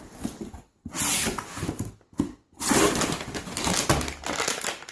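Plastic packaging crinkling and rustling inside an opened cardboard shipping box as a pouch of dried mango is pulled out. It comes in about three stretches of a second or two, with short pauses between.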